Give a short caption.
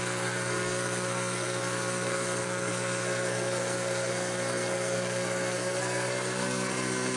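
Bench rig of a 12-volt DC electric motor directly driving an automotive alternator, running steadily with a mechanical hum and hiss; the alternator's excite wire is removed, so it is spinning without charging the battery.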